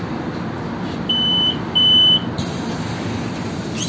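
A city bus's door-closing warning: two beeps, each about half a second long, one right after the other, over the steady rumble of the idling bus engine as the doors close.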